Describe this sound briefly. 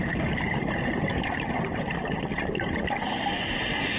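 Scuba breathing underwater through a regulator.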